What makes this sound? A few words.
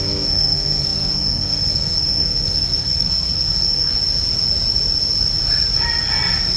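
rooster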